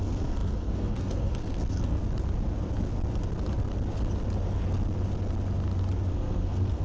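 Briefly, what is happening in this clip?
Engine running steadily under way, heard from inside the cab of a moving vehicle: a loud, constant low drone with a hiss of road noise over it.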